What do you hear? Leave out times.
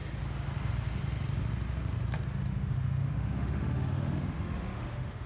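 Supercar engines driving by on a city street, one car after another, their low engine notes rising and falling against traffic noise.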